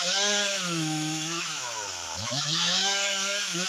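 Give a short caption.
Stihl two-stroke chainsaw at high revs ripping a log lengthwise, its engine note sagging and recovering as the chain loads in the cut.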